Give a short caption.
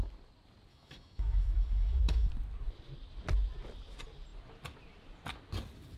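A few quick snaps of peanut shells being cracked open by hand.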